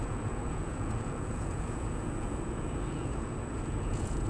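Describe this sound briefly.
Car driving, heard from inside the cabin: steady road and engine noise with a constant thin high-pitched tone above it.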